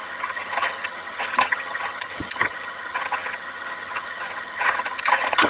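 Sound picked up underwater in a trout pool: scattered faint clicks and taps, then a loud rushing burst about five seconds in that cuts off abruptly.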